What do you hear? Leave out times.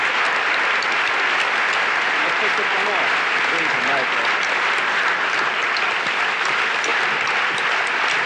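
A large audience applauding, dense and steady.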